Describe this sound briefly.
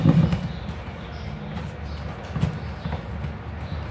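Hands folding and pressing stiff paper on a tabletop.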